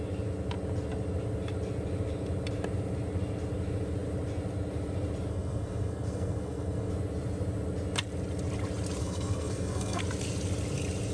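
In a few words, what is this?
coolant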